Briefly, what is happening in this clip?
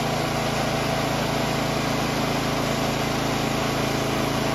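Woodland Mills HM130 MAX portable bandsaw mill running steadily under load: its gas engine drives the band blade as it cuts lengthwise through a log.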